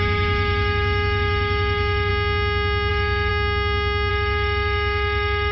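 Electric guitar feedback through a distorted amplifier: one steady held tone with its overtones, over a low amp hum, at an even level.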